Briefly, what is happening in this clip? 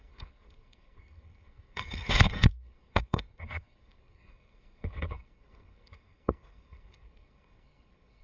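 Irregular bursts of close rustling and scraping as a climber's action camera rubs and knocks against rock, clothing and gear, with quieter gaps between.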